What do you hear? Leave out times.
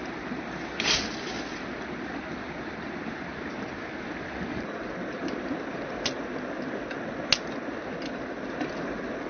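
River water flowing steadily over stones, with sharp snaps and clatters of dry twigs and sticks being broken and laid for a fire.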